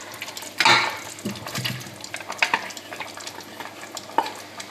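Chunks of cooked beetroot pushed with a wooden spoon from a glass bowl, dropping into a pot of vegetables in broth. A sharp knock comes about a second in, then soft plops and scrapes.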